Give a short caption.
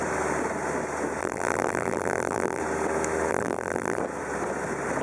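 Boat engine running under way.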